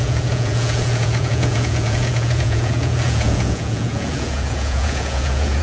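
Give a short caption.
Fishing boat's engine running steadily with a low drone heard on board.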